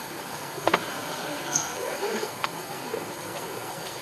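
Steady forest background of insect hum, with one short, high, falling chirp about two seconds in and a few sharp clicks, the loudest about a second in.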